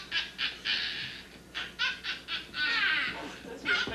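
Laughter: a run of short high-pitched giggles, with a brief pause and a longer laugh about three seconds in.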